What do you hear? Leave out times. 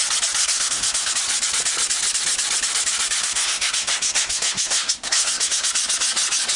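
Hand sanding of cured polyester resin over fiberglass cloth on a model airplane wing: a sanding pad is worked in rapid, steady back-and-forth strokes.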